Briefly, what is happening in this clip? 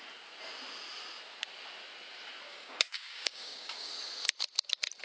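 A .22 PCP air rifle shot.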